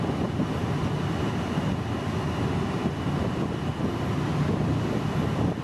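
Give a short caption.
Steady loud rush of air streaming past a glider's cockpit in flight, with a faint high whistle that comes and goes.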